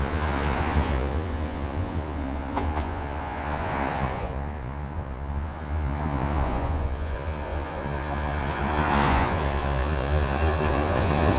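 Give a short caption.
City tram running along its track: a steady low rumble with a hum that shifts in pitch, swelling and easing.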